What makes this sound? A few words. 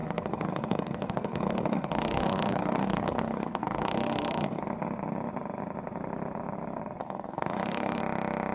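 go-kart engine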